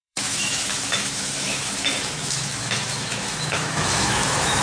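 Chopped pirandai (veld grape) stems and garlic sizzling in hot sesame oil in a kadai, stirred with a steel ladle that clicks against the pan about once a second. The sizzle starts suddenly a moment in and stays steady.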